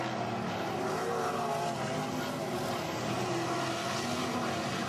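Several non-wing sprint cars' V8 engines racing, with overlapping engine notes rising and falling as the cars go around the track.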